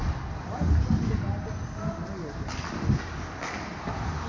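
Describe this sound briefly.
Ice hockey rink ambience in a large echoing arena: scattered distant shouts and calls from players and onlookers, with occasional sharp knocks.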